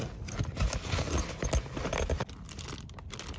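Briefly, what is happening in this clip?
Plastic breast-pump parts and a zip-top plastic bag being handled.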